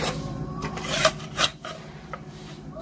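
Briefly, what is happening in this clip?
Close-miked biting and crunching of something hard in the mouth: a few separate sharp crunches.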